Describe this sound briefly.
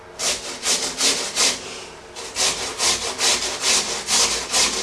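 Peeled raw potato grated on a hand-held metal grater over a metal bowl.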